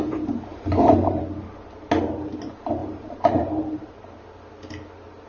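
A folded cardstock photo frame being handled on a wooden tabletop: a run of light knocks and rustles of card against the table, ending about four seconds in.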